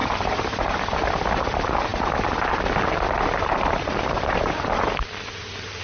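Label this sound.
horse hooves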